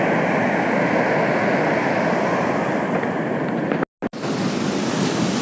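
Rough storm surf breaking and washing up the beach, with gusting wind buffeting the phone's microphone. The sound cuts out completely for a moment about three and a half seconds in.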